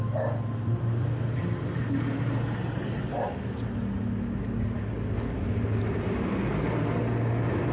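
Steady low hum of a motor vehicle engine running, with road traffic noise swelling about seven seconds in. Two short squeaks come about half a second and three and a half seconds in.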